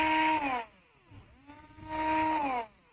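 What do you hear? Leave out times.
Small cordless electric screwdriver running in five short bursts, each winding up to a steady whine and winding back down, as it backs out the screws holding a laptop's heatsink.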